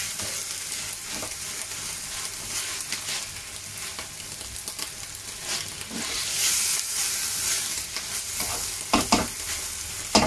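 Food sizzling and frying in a hot pan as it is stirred. A few sharp clatters of a utensil against the pan come near the end.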